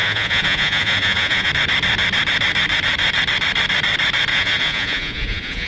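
P-SB7 Spirit Box radio sweeping through stations, giving a steady hiss of static chopped into rapid, even pulses as it skips from frequency to frequency. It cuts off about five seconds in, leaving fainter noise and a few clicks.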